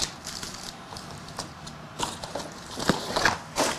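Foil-wrapped trading-card packs crinkling and rustling as they are lifted out of a cardboard box and stacked, with a few sharper crinkles, the loudest near the end.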